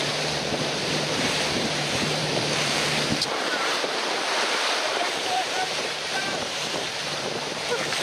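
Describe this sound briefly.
Wind buffeting the microphone over choppy sea, with water rushing and splashing against a boat's hull.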